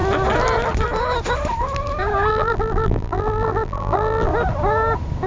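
Backyard hens clucking and calling as they crowd around to be hand-fed grub worms. From about two seconds in, one bird gives a run of repeated drawn-out calls, about two a second.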